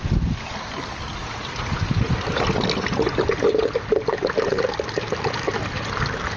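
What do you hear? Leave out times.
Water from a garden hose running into a homemade plastic toilet bowl and draining down the hole in its bottom.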